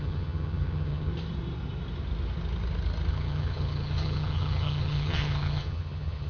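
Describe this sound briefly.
Steady low mechanical rumble.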